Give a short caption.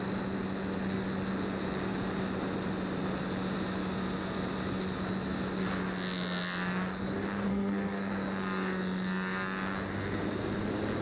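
Electric motor and propeller of a Flite Test Nutball foam-board RC plane in flight, a steady whine heard close up from the on-board camera. Wind rush sits under it, and the pitch swells and dips briefly several times.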